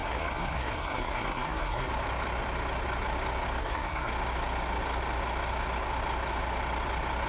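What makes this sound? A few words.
diesel engine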